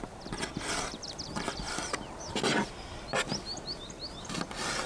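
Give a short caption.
Kitchen knife slicing a bell pepper on a wooden cutting board: irregular sharp knocks of the blade on the board, with crisp cutting and rustling between them. Birds chirp in the background.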